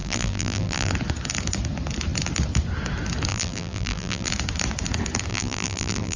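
Open wood campfire crackling: many irregular sharp pops and snaps over a low, steady rumble.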